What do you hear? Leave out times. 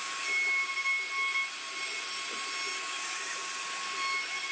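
CNC router spindle running at speed while its profiling bit carves a relief pattern into a wood panel. It makes a steady whine with overtones over the hiss of the cut.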